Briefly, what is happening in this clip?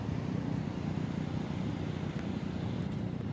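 Steady street traffic noise from cars driving past, mostly a low even rumble with no distinct single events.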